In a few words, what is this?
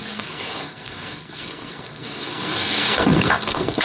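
mobile phone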